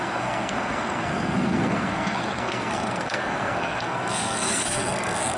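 Steady rush of a river flowing past a cobble bank, with a few faint ticks.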